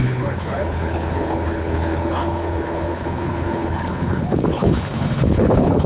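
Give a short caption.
Small outboard motor pushing an aluminium jon boat, running at a steady higher speed after being put in gear.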